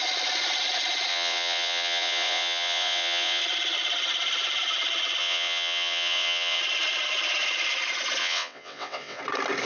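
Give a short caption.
Robert Sorby parting blade cutting an angled ring groove into a wood board blank spinning on a lathe at about 500 RPM: a steady scraping hiss of the cut.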